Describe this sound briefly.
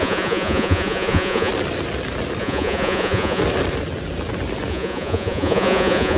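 Heavy downpour: a steady, dense rush of rain pelting the wet street and pavement, swelling a little now and then.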